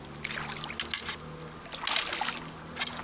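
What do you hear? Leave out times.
Water splashing in short bursts several times as a hooked barbel thrashes at the surface close in, in shallow river water.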